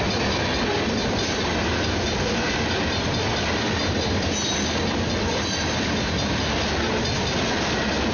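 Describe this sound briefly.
Freight cars of a long mixed freight train rolling steadily past: a continuous, even rumble and rattle of steel wheels on rail, with scattered clicks as wheels pass over rail joints.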